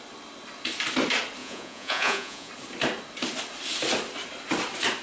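About six short knocks, roughly a second apart, over a quiet steady background.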